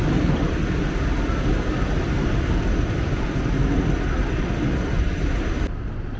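Steady rumble and hiss of a moving vehicle, heaviest in the bass, dropping suddenly to a quieter low rumble about five and a half seconds in.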